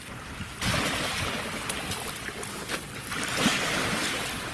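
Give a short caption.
Thick sirloin steak sizzling on a wire grill over charcoal, a steady hiss that swells and fades.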